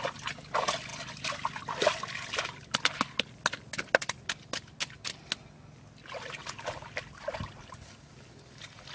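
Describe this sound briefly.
Wet mud and water sloshing and splattering as handfuls are scooped out of a waterlogged hole and thrown aside.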